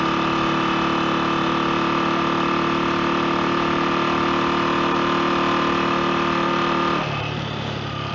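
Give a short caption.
Freshly rebuilt Royal Enfield Continental GT 250 single-cylinder four-stroke engine pulling steadily on the road.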